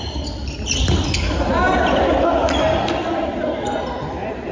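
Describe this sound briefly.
Dodgeball practice in a gymnasium: a ball thudding on the hardwood floor again and again amid players' voices calling out, echoing in the large hall.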